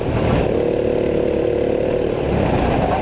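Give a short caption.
Rental go-kart engine running under throttle, its pitch rising along the straights and dropping each time the driver lifts for a corner, several times over.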